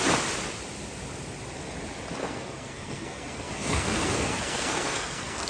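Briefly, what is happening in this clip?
Small ocean waves washing onto a beach.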